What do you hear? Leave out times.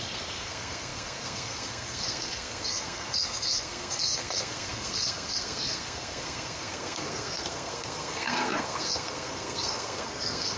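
Small birds chirping in short, quick calls, with occasional clinks and knocks of a metal ladle and metal pots as pomegranate pulp is handled and stirred.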